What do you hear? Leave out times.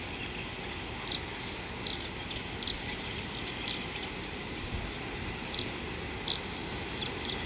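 Night-time insect chorus.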